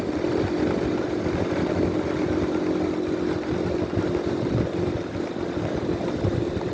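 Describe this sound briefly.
Motorcycle riding at steady cruising speed: the engine runs with a steady drone under heavy wind rushing over the microphone.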